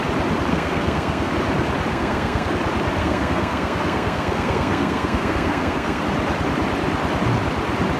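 Stream water rushing steadily, a loud even hiss.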